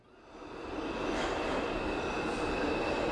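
Subway train passing: a rumble that builds over about a second and then holds steady, with a steady high squeal running through it.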